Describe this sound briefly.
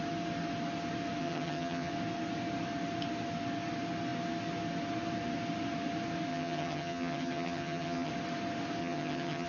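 Electric air blower of an inflatable water slide running steadily: a constant rushing noise with a steady hum.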